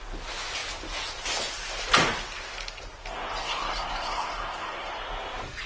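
Soft handling noises as a picture frame is picked up and held, with one sharp knock about two seconds in.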